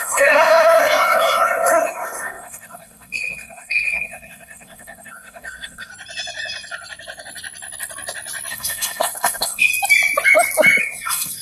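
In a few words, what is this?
rooster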